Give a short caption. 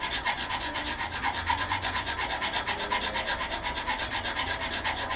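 Hand file rasping in quick back-and-forth strokes inside a Weber DCOE carburettor's throttle bore, filing the factory-secured, protruding threads of the butterfly screws flush with the throttle spindle so the screws can be unscrewed.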